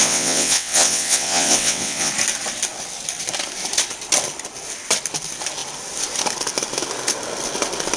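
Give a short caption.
Skateboard wheels rolling on concrete, with repeated sharp clacks as the board is popped and lands during tricks.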